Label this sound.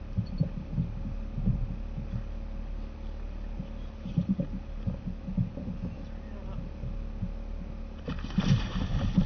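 fish splashing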